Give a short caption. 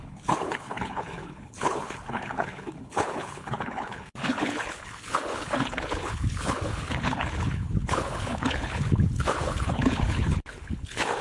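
Muddy water being bailed out of a shallow dammed ditch with a plastic bucket.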